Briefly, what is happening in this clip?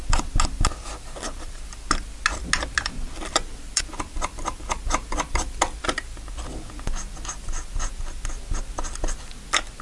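Small hand tools scratching and clicking against watch parts in irregular taps and scrapes.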